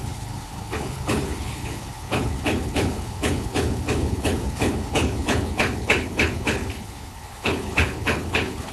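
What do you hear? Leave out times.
Water sloshing and splashing in a steel sink as a wet, lathered long-haired cat is scrubbed and lifted in the soapy water.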